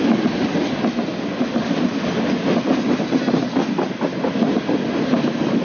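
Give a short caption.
Freight train of refrigerated boxcars passing close by.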